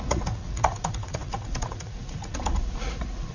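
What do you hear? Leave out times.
Typing on a computer keyboard: a run of quick, uneven keystroke clicks with brief pauses between bursts.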